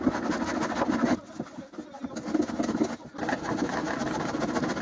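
A hand plane being pushed along the edges of reclaimed softwood floorboard cladding, several long rasping strokes of about a second each with short pauses between them.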